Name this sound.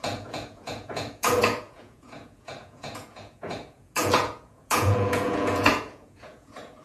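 limit adjuster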